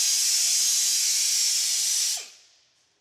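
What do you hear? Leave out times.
Power grinder taking paint off the rear axle housing down to bare metal, running steadily with a wavering pitch.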